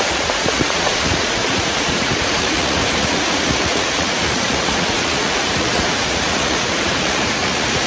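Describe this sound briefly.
Fast, shallow mountain river rushing over a rocky bed.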